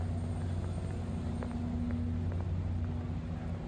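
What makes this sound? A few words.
truck engine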